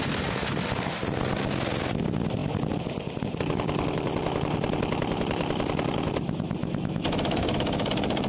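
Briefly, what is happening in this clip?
Sustained automatic machine-gun fire, the shots coming so fast they run together in one unbroken stream.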